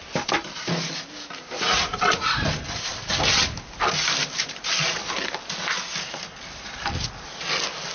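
Bluestone slab being set down and worked into a wet mortar bed: irregular knocks and scrapes of stone and tools against stone and mortar.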